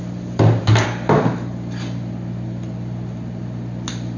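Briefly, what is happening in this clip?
Hand tools handled on a wooden workbench during circuit-board repair.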